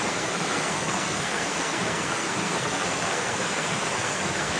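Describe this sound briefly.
Shallow rocky forest stream flowing steadily over stones, an even rushing of water.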